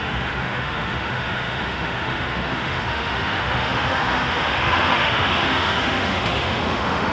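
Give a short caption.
Bombardier Dash 8 Q400 turboprop on its take-off roll.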